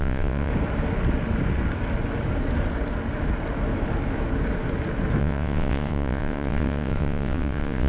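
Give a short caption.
Steady wind noise buffeting the microphone of a camera moving along a paved path, with tyre noise rolling on the asphalt beneath it.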